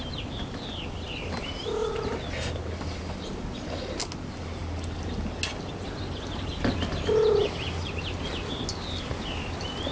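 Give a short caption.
Wild birds chirping repeatedly, short high twitters over a steady low background hum.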